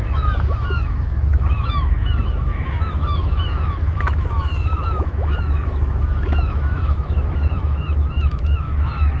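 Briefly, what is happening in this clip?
Many birds calling at once, short honking calls overlapping continuously over a steady low rumble.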